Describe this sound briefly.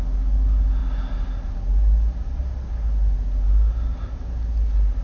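Low rumble of wind buffeting the microphone, rising and falling in strength.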